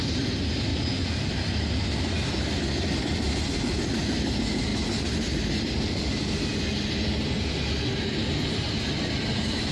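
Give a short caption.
Double-stack intermodal freight train's container cars rolling past, their steel wheels running on the rails in a steady, loud rumble.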